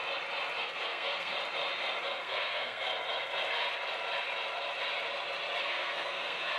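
HO scale model trains running on the layout: a steady clatter and rattle of small wheels over track, with the whir of the locomotive motors.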